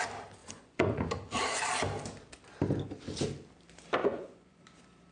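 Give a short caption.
Hand plane shaving the bevelled edge of a wooden slat in about six separate strokes.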